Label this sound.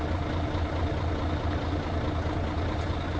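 diesel engine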